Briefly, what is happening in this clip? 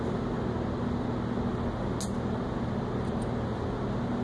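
Steady low room hum, like a fan or ventilation unit running.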